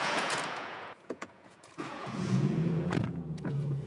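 A BMW's engine starting about two seconds in and settling into a steady idle. Before it come a rustle and a couple of short clicks as someone gets into the car.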